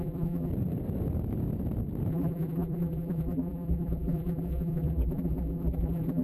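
Steady wind buffeting the microphone of a camera mounted on a hang glider in flight: a loud, low rumble of rushing air.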